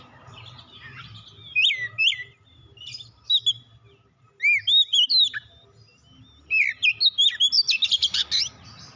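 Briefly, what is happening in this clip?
Oriental magpie-robin singing: loud, varied phrases of quick whistled notes and fast rattling trills, delivered in bursts with brief pauses between them.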